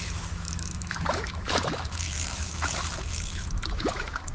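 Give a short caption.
Water splashing and sloshing in irregular bursts as a hooked tiger trout is played at the surface, over a steady low wind rumble on the microphone.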